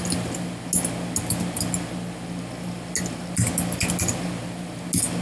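Typing on a computer keyboard: faint, irregular key clicks, with two louder clicks about three and a half and five seconds in, over a faint steady low hum.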